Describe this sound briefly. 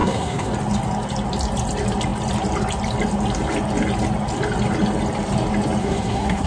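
Bathroom sink faucet running steadily, water splashing over an epoxy-coated tumbler that is turned and rubbed by hand under the stream to rinse off wet-sanding residue.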